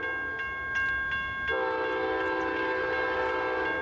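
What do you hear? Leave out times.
Amtrak passenger train's locomotive horn sounding a series of long blasts for the grade crossing, its chord dropping in pitch as the locomotive passes.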